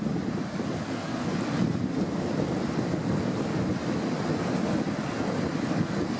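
Sea waves washing and breaking around rocks along a rocky shore: a steady rush of surf with no clear separate crashes.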